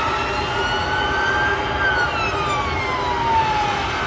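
Emergency-vehicle sirens wailing, the pitch rising slowly for about two seconds and then falling, over a steady rush of city noise.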